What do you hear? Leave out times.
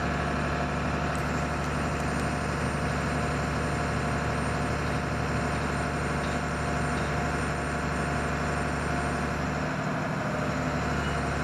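Ford F800 truck's 6.6-litre six-cylinder diesel engine idling steadily.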